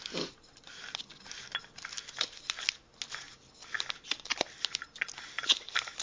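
Clear plastic wrap on a new oil filter crinkling and crackling in the hands as the filter is twisted to unscrew it from a cast aluminium oil filter adapter, with irregular small clicks.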